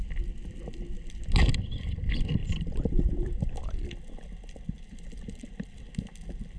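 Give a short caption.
Underwater sound heard through a submerged camera during a breath-hold dive.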